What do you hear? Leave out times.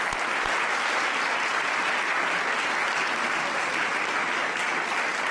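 Audience applauding steadily.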